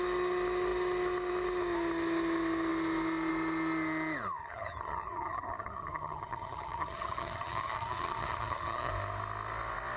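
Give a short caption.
An FPV flying wing's motor and propeller, heard from on board.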